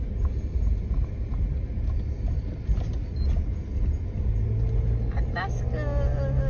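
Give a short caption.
Car cabin noise: a steady low engine and road rumble inside a moving car.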